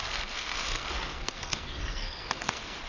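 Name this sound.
rooster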